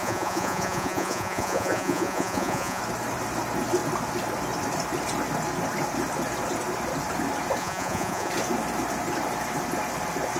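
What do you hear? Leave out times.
Aquarium water trickling and bubbling steadily, with many small crackles.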